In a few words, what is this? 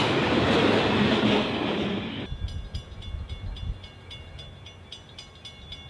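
freight train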